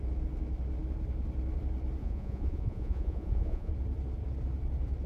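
Semi truck's diesel engine and road noise heard from inside the cab while cruising at highway speed: a steady, low drone.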